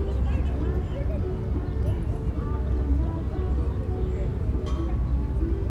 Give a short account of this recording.
saturday evening ambience at urbahnhafen, landwehrkanal, berlin